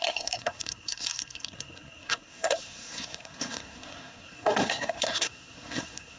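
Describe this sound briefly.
Metal camp cookware, a steel cup and small pan, clinking as it is handled, with liquid poured and dripping; scattered sharp clinks.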